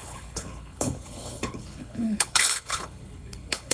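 Metal spoon clinking and scraping against a stainless steel bowl and china plates while separating egg yolks from whites, in scattered sharp clicks and short scrapes. Near the end come a few quick taps as the spoon cracks an eggshell.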